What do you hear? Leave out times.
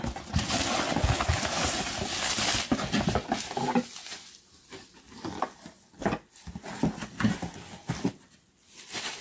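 Packaging being handled: a cardboard box opened and a bubble-wrapped pop-up socket unit pulled out and unwrapped, with rustling cardboard and crinkling bubble wrap.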